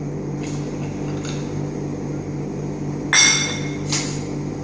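A stainless-steel bowl is set down with a sharp, ringing metallic clink about three seconds in, followed by a lighter clink of a steel spoon, over a steady low hum.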